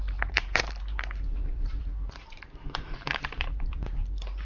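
A cold noodle soup sachet crinkling and tearing as it is bitten open by the teeth. It crackles again as it is squeezed out.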